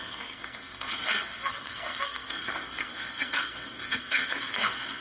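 A boxer shadowboxing: a handful of short, sharp hissing bursts at irregular intervals, about one every second, that go with his punches and footwork.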